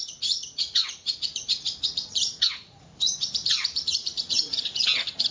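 Long-tailed shrike (cendet) singing a fast, unbroken run of high chattering notes mixed with downward-swooping calls. It pauses briefly about halfway through.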